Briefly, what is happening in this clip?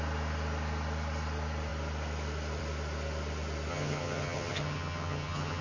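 The Kubota diesel engine of a Ditch Witch HX30-500 vacuum excavator running steadily at constant speed, driving the high-pressure water pump.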